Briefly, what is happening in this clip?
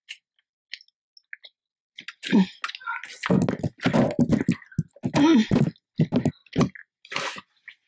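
Close-up eating sounds: chewing and lip-smacking on a burrito, with scattered wet clicks and short rustling noises.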